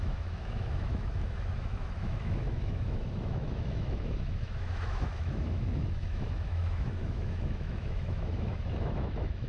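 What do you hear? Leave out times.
Small fishing boat under way on choppy water: a steady low engine hum under wind buffeting the microphone, with water splashing against the hull now and then.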